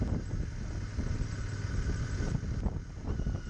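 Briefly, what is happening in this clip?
Royal Enfield Interceptor 650's parallel-twin engine running steadily while the motorcycle cruises, heard with heavy wind buffeting on the microphone.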